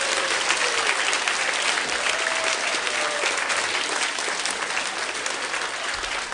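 Audience applauding, a dense patter of clapping that slowly fades.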